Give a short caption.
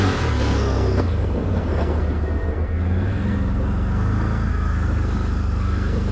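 Quad bike (ATV) engine running at low speed on a rough trail.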